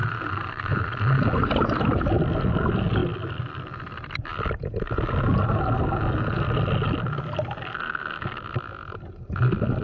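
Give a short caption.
Muffled underwater water noise on an underwater camera.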